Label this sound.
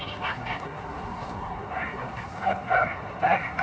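shouting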